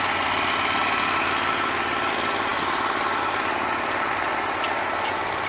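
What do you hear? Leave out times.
Small engine of a homemade self-propelled drilling rig on chained, tracked wheels, running under load as the rig drives.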